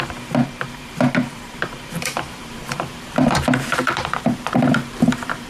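Hard plastic clicking and tapping as a Play-Doh playset's tooth mold is handled and pressed down over white Play-Doh: a few separate knocks, then a quick run of clicks about three and a half to five seconds in.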